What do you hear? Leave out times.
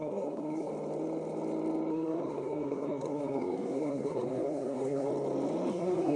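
Axial RC scale crawler's electric motor and gear train whining as it drives, a steady drone whose pitch shifts with the throttle.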